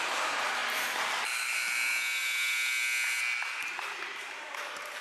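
Gym scoreboard buzzer sounding steadily for about two seconds, starting about a second in: the horn at the end of the game, with the clock run down to zero. Before it comes about a second and a half of loud, mixed gym noise.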